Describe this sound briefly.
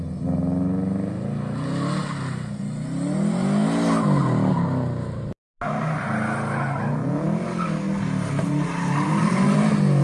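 Subaru Impreza rally car engine revving hard and falling back over and over as it is thrown through a tight slalom, with tyres squealing at times.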